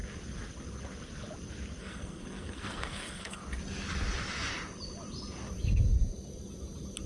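Outdoor ambience with a steady low rumble and a few faint clicks, and one dull low thump about six seconds in.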